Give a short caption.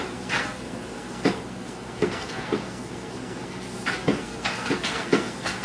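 A spoon knocking and scraping against a pan as a thick, overfull pasta and cheese mixture is stirred. The clacks are irregular.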